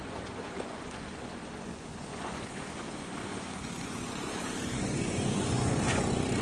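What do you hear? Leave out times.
Engine and propeller of a radio-controlled model floatplane flying past.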